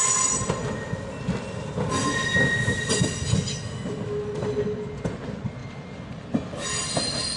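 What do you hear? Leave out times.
Steel wheels of slow-moving railroad passenger coaches squealing against the rails, a high shrill squeal in several overlapping tones.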